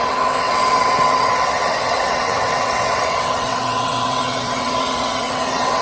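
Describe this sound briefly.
Handheld hair dryer running steadily, blowing hot air onto freshly applied exhaust repair paste to help it set, its motor giving a steady whine over the rush of air.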